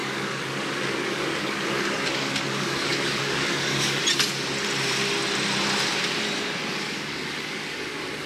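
A vehicle's motor running steadily under a rushing noise that swells and then fades, with a couple of short clicks a little past the middle.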